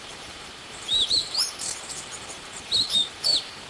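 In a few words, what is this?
bird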